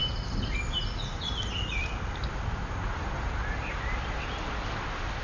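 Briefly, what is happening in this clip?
Small birds twittering in repeated bursts of quick, high chirps over a steady low rumble.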